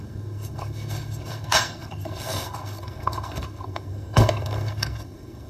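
Plastic clicks and rattles as the lid of a Rollo thermal label printer is unlatched and swung open, with two sharp loud clicks about two and a half seconds apart.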